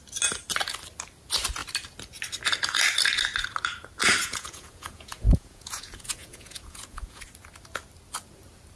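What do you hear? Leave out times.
Hands squishing and pulling soft clay off a clear plastic mold.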